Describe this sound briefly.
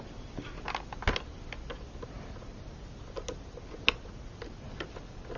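Scattered light clicks and taps of a small screwdriver and plastic facemask clips being handled on a football helmet.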